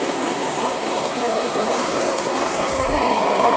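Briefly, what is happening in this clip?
Optimus Polaris stove burner running steadily on propane, with a steak sizzling in the frying pan on top.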